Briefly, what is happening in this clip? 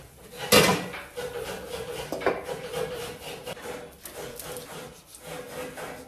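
Coconut being grated on a coconut scraper.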